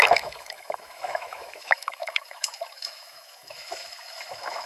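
A kayak capsizing into pool water for a roll, with a loud splash in the first half second. After that the deck-mounted camera is underwater, and the rest is muffled bubbling with scattered clicks and gurgles.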